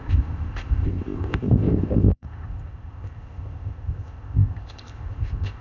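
Wind buffeting the microphone as a steady low rumble, with a few faint clicks. The sound cuts out completely for a moment about two seconds in, then the rumble resumes.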